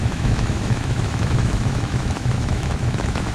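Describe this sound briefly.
Heavy rain falling steadily on an umbrella held overhead.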